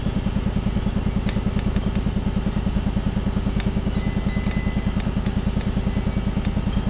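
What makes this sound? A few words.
motor hum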